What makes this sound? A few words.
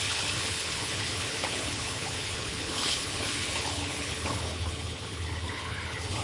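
pan sizzling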